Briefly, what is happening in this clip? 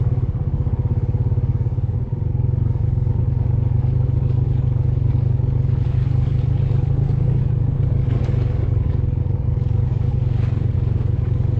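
ATV engine running steadily while riding along a bush trail.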